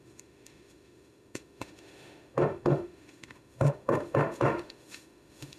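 Hard knocks on a tabletop as cards in rigid plastic toploaders and a foil pack are handled and set down. Two knocks come close together about two and a half seconds in, then four quicker ones a second later.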